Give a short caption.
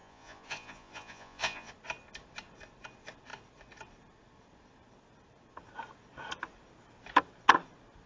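Irregular light clicks and taps of small metal parts being handled by hand on an old chainsaw.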